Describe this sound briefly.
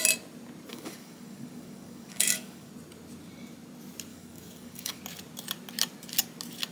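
Light clicks and clinks of small spice dishes and spoons against a mixing bowl as spices are added.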